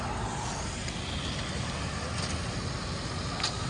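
A motor vehicle's engine running nearby: a steady low rumble with a few faint ticks.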